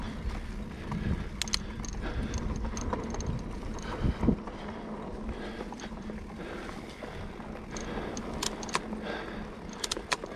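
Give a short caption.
Mountain bike riding down a dirt singletrack over dry leaves: steady tyre rumble.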